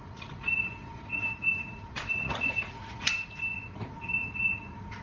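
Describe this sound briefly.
Cooking appliance timer beeping.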